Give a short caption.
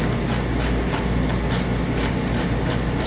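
Steady hum of kitchen ventilation, with faint small clicks and scrapes from a tool coring and seeding jalapeños by hand.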